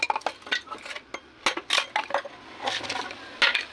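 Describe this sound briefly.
Machete chopping into a dry bamboo tube: a run of sharp, irregular knocks and cracks as strips are split off.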